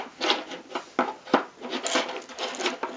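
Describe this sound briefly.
Loose Sony US18650GR lithium-ion cells being handled on a desk: metal cans clinking and knocking as they are set down, with crinkling of leftover wrapping picked off them.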